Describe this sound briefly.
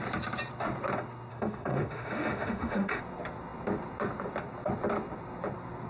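Scattered light clicks and knocks at irregular intervals as a computer motherboard is set into a PC case and pressed down onto its standoffs.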